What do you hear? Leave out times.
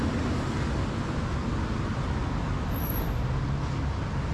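Steady road traffic with a low engine drone throughout.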